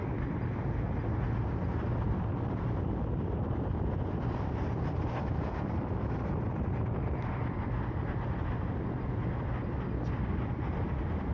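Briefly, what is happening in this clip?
Steady road noise from a moving vehicle in traffic: engine, tyres and wind running evenly, with a constant low hum.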